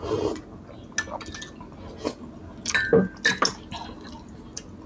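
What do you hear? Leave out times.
Close-up eating sounds: spoons clinking against dishes, chewing, and sips of soup broth from spoons. They come as scattered short clicks and smacks.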